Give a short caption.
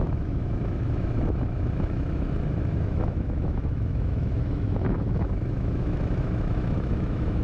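Wind rushing over an action camera's microphone on a moving Peugeot Métropolis three-wheeled scooter, with the scooter's engine running steadily underneath.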